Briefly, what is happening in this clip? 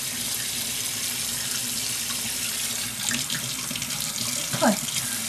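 Bathroom sink tap running steadily into the basin.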